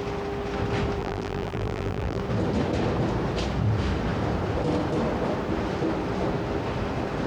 Grevenbroich, Germany - Coal train loading from an overhead gantry
These coal trains run on especially built railways that link the Garzweiler brown coal mine to the power stations nearby. It's an impressively integrated system in a relatively small region that has been totally directed towards electricity production under the control of the energy giant RWE AG.
1 November 2012